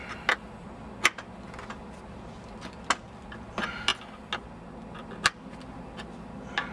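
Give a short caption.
Irregular metallic clicks and clinks of hands unscrewing a brass hose-barb fitting from the golf-ball cannon's valve and handling its metal parts.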